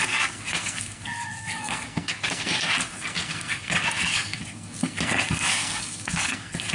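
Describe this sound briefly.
Raw chicken wings and thighs mixed by hand in a wet seasoning coating in a plastic bowl.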